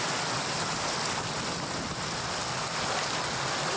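Shallow floodwater rushing across a road, a steady loud wash of moving water.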